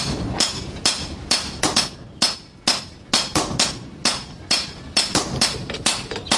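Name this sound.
hammer on anvil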